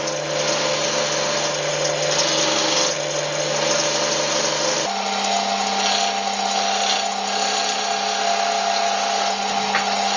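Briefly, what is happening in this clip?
JET JWL-1443 wood lathe running with a steady motor whine while a steel turning tool cuts into the spinning silverberry blank, giving a constant scraping hiss.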